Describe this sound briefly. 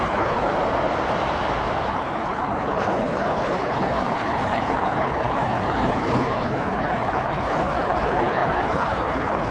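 Continuous motorway traffic noise from lorries and cars passing close by: a steady rush of tyres on the road over the low drone of engines, swelling slightly as individual vehicles go by.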